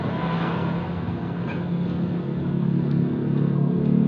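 A motor vehicle engine running, its hum growing louder through the second half, with a few light clinks of spoons against ceramic bowls.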